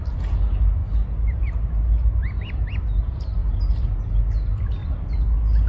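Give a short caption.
Mute swan cygnets giving scattered short, high peeps while they dabble and sip at the water's surface, with small splashes and drips, over a steady low rumble.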